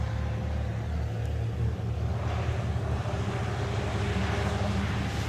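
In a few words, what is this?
truck engine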